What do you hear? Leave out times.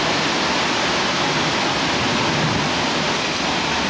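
Hurricane Wilma's wind and heavy rain: a steady, dense rush of noise with no letup.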